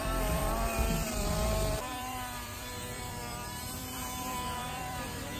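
Handheld die grinder with an abrasive bit grinding steel threads: a steady whine that wavers under load over a harsh rubbing noise, changing in tone about one and a half seconds in.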